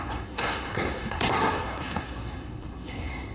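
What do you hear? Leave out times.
Pages of a paperback picture book being turned and the book handled.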